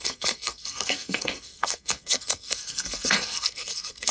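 Foam sponge brush dabbing ink onto the edges of a paper flower layer: a quick run of soft dabs and paper rustles, about four a second, with one louder tap a little past the middle.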